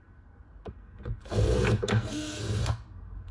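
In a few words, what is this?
cordless drill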